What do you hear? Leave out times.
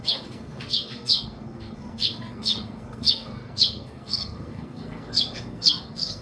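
Eurasian tree sparrows chirping.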